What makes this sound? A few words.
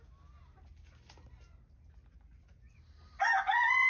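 rooster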